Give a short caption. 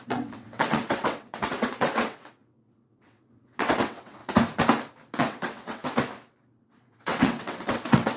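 Spinning ceiling fan blades repeatedly striking a birthday balloon and its ribbon.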